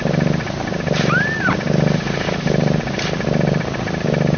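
Snowshoe Siamese mother cat purring in an even rhythm, each breath a low pulse, as she lies with her newborn kittens nursing. About one and a half seconds in, a newborn kitten gives one short, high squeak that rises and falls.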